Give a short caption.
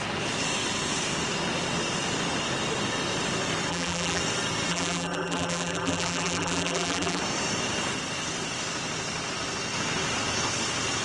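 Steady din of construction machinery: the diesel engines of a Cat 308E mini excavator and a site dumper running as they dig and load sand, with a steady high whine over the noise.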